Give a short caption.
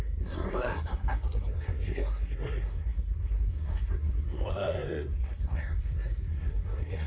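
Steady low rumble of a car's engine and road noise heard inside the cabin.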